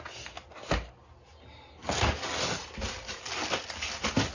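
Items in their packaging being handled: a few knocks of boxes set down, the loudest about two seconds in and another near the end, with rustling of cardboard and plastic between.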